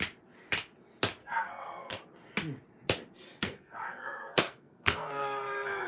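A run of about eight sharp slaps at irregular intervals, picture books being smacked together as they 'fight' a round, with faint vocal sounds between them and a drawn-out voice sound near the end.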